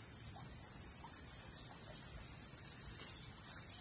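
Steady, high-pitched chorus of insects with no break, and a few faint short chirps now and then.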